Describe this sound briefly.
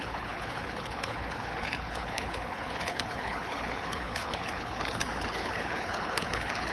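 Model freight train running on its track.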